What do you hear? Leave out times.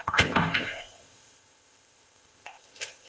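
Handling noises on a wooden table: a few knocks and rustles as the soldering iron, its cord and the solder are picked up and moved.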